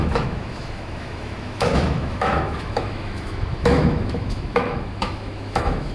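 A heavy cleaver chops through fish on a thick wooden chopping block: about nine sharp, unevenly spaced knocks.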